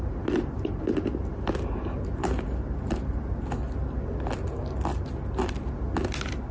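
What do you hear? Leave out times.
A lump of chalk being bitten and chewed close to the microphone: sharp, irregular crunches and crackles.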